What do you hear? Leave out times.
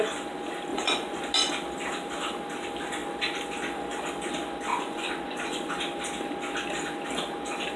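A metal fork clinks against a dinner plate.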